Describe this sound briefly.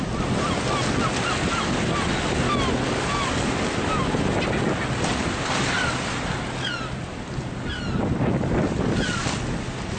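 Wind buffeting the microphone over a choppy sea, with a boat's engine humming steadily underneath. Birds give short, high, curving calls throughout.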